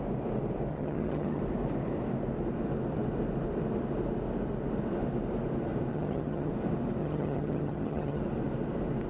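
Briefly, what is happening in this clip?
Steady low rumble of engine and airflow noise heard inside an airliner cabin as it descends to land.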